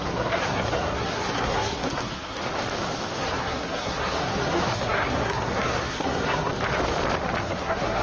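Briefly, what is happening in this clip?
Strong wind buffeting the microphone over heavy storm surf breaking on a beach: loud, steady noise that swells with the gusts.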